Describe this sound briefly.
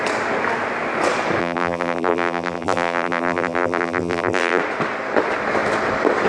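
Ball hockey play: sharp cracks of sticks striking the ball and each other, about a dozen irregular hits, over a steady background hubbub.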